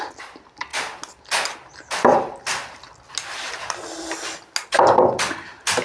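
Two people slurping and chewing Maggi instant noodles: a run of noisy slurps of differing length, with quicker short smacking sounds toward the end.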